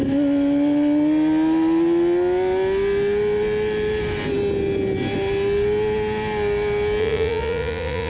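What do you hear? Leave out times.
2009 Yamaha YZF-R6's inline-four engine running hard, heard from the rider's seat. Its note sinks and climbs again and again with the throttle, with quick breaks in pitch at the gear changes.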